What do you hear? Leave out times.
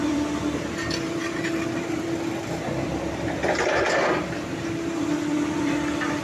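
Plywood sheets being handled by hand.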